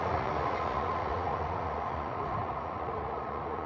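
Tohoku Shinkansen train running away from the platform, its steady rumble slowly fading.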